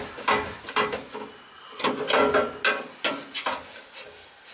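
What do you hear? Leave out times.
Hands and a screwdriver working metal parts inside a gas furnace's burner compartment while a replacement igniter is fitted.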